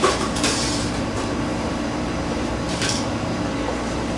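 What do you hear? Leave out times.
Dishes and cutlery clattering in a restaurant kitchen.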